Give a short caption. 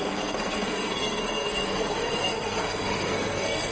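Small helicopter flying low overhead.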